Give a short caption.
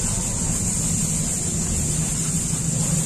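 Steady high-pitched hiss over a low hum, unchanging, with no distinct events.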